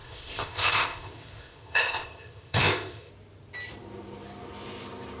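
Microwave oven door opened and shut with clunks, the loudest about three seconds in, then a short beep and the microwave starting up and running with a steady hum.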